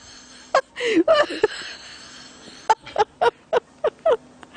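A person laughing: a short burst about a second in, then a run of about seven quick "ha"s in the middle.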